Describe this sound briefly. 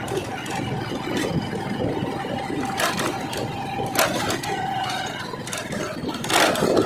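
Diesel engine of a JCB 3DX backhoe loader running as the machine drives over a rough, potholed road, with rattling and clattering from the body.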